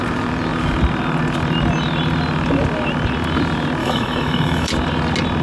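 Boat motor running with a steady low hum; a single sharp click sounds near the end.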